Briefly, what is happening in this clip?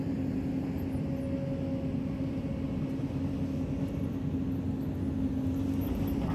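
Hyundai excavator's diesel engine running at a steady working pitch as the bucket digs into soil, with a few faint knocks.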